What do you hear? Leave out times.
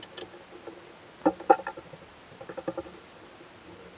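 Maple rack parts and metal bar clamps being handled as the joined assembly is clamped.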